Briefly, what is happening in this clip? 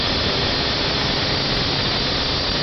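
Stihl two-stroke cut-off saw running at full throttle, its Extractor diamond blade cutting steadily through sheet-metal roofing over plywood. A loud, continuous, high-pitched grinding sits over the engine's steady drone.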